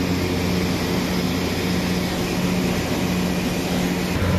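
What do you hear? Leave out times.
Large Hata Iron Works vertical band saw running, its blade sawing lengthwise through a big timber slab.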